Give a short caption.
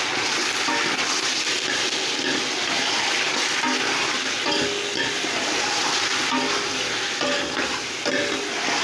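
Chicken wings sizzling in hot oil in a stainless steel pot, a steady hiss that starts abruptly.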